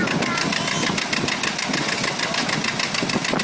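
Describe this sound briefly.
John Deere 60's two-cylinder engine popping under load as it pulls the sled.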